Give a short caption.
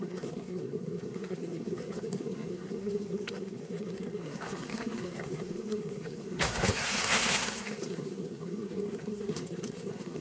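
Water splashing and sloshing as macaques swim and dive in a pool.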